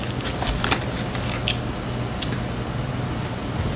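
A few faint, scattered mouth clicks and smacks from someone chewing a soft cream-filled roll cake, over a low steady hum.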